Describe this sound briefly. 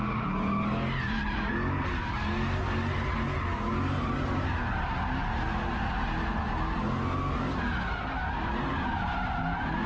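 Drift cars sliding, tyres screeching and engines revving up and down hard.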